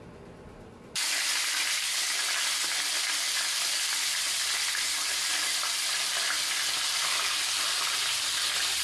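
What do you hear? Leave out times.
A flour-coated whole fish frying in hot oil in a pan: a loud, steady sizzle with small crackles.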